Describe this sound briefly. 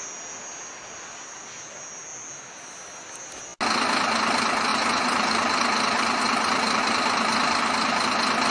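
Scania K420IB coach's 13-litre straight-six diesel idling steadily.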